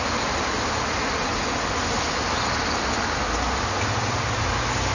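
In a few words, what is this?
traffic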